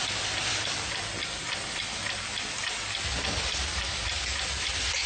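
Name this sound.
clock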